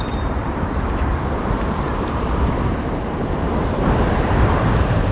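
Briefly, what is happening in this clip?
Steady outdoor city noise: a constant low rumble of road traffic and wind.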